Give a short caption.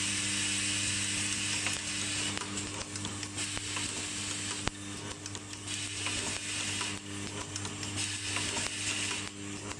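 An automatic silver contact riveting machine running: a steady hum under continuous mechanical rattling. The rattling swells into louder, higher stretches that come and go.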